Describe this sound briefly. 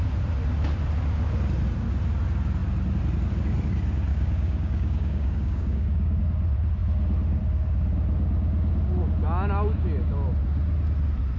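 Motorcycle engine running steadily at low revs.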